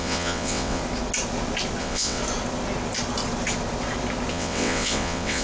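Scattered light clicks and taps of tableware and food being handled at a meal table, the sharpest about one and a half seconds in and two seconds in, over a faint steady low hum.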